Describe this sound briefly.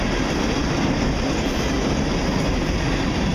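A freight train's cars rolling past close by: a steady rumble and clatter of steel wheels on the rails, with faint wheel squeals now and then.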